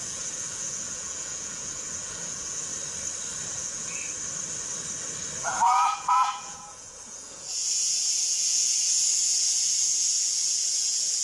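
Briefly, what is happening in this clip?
Green Goddess, a 15-inch gauge one-third-scale LNER A1 Pacific steam locomotive, simmering with a steady hiss of steam.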